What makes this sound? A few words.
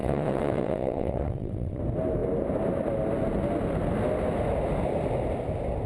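wind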